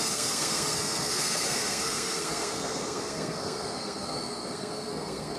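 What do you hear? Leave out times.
South West Trains suburban electric multiple unit running past at the station, a steady rumble of wheels on rail.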